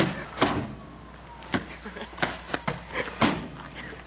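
A basketball striking a garage-mounted backboard, rim and roof edge: a string of irregular sharp knocks and thuds from missed shots.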